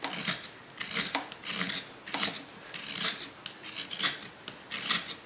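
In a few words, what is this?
carving tool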